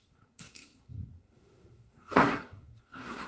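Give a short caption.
Plastic ice-pop moulds being handled and set down on a placemat over a table.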